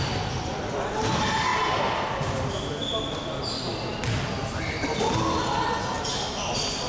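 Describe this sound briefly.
Untranscribed voices chattering in a sports hall, with basketballs bouncing on the wooden court now and then.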